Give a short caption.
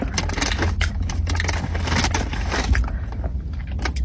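A person chewing a mouthful of cinnamon coffee cake, with scattered small clicks and crackles from the mouth and the food, over a steady low hum.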